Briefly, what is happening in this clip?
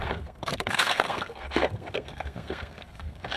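Water sloshing and splashing against a sailboat hull as a long-handled plastic blade scrapes marine growth off the waterline.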